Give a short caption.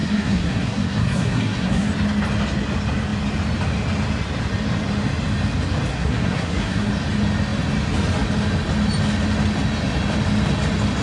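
Freight cars of a CSX mixed freight train rolling past on steel wheels, clacking over the rail joints with a steady rumble. A few sharper clicks stand out from time to time.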